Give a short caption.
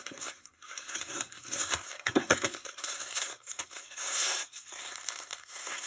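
Plastic padded mailer crinkling and rustling as it is cut open with scissors and handled.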